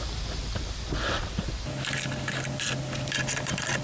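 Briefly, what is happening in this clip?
Small socket ratchet tightening the bolts of a metal heat shield clamped around an engine muffler.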